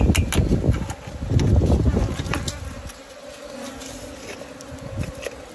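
Bees buzzing steadily in the background. A quick run of about six sharp clicks comes near the start, over a low rumble.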